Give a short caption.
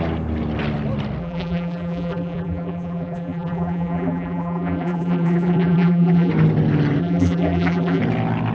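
Propeller-driven racing airplanes passing low and fast one after another. Each pass is a loud engine drone whose pitch falls as the plane goes by, and this repeats several times.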